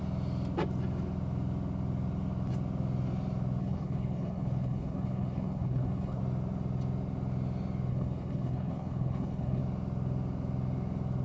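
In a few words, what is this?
machine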